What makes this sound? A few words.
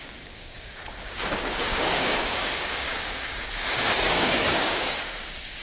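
rushing noise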